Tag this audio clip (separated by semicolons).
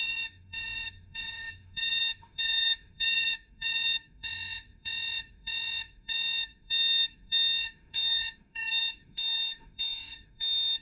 ambiance; clock; field-recording